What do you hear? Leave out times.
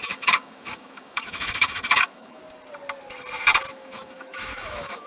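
Cordless drill with a 5/16-inch bit boring bolt holes through a fiberglass boat transom, run in four short bursts of grinding, clicking chatter with brief pauses between.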